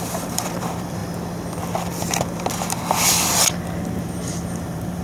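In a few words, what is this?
room tone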